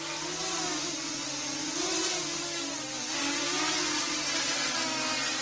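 OFM Swift TR260 tilt-rotor racing quadcopter's brushless motors and propellers buzzing in flight, the pitch wavering up and down with the throttle, then dropping away at the very end as it comes down to land.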